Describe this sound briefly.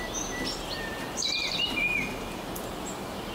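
Small birds calling faintly over a steady outdoor hiss.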